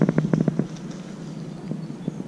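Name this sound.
footsteps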